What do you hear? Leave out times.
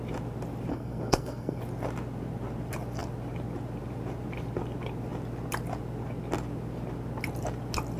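Close-up chewing of raw gizzard shad (jeon-eo) sashimi, with irregular crisp, crunchy clicks as it is bitten and chewed, over a steady low hum.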